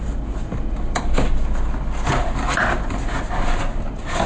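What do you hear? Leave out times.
Cardboard and clear plastic packaging being opened and handled: scattered clicks, rustles and crinkles.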